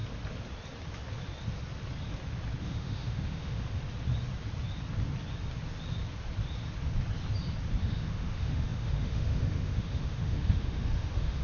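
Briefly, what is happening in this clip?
Steady rain falling.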